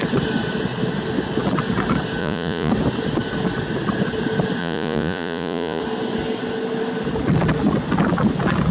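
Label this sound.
jet engine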